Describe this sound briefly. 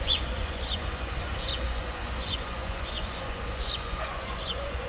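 Small songbirds chirping.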